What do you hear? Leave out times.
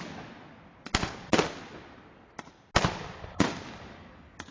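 Aerial firework shells bursting in a salute display.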